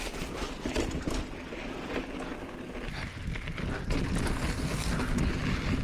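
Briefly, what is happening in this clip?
Mountain bike being ridden over a dirt trail.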